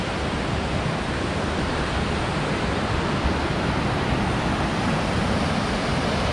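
River water rushing over whitewater rapids: a steady, even rush of water.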